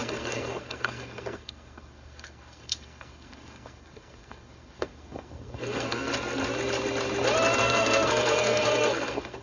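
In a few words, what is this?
sewing machine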